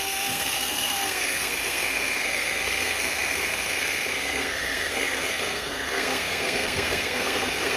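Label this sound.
chainsaw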